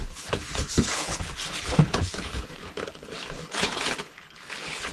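Cardboard box being opened by hand: flaps pulled back and packaging rustling and crinkling, with scattered small knocks and scrapes.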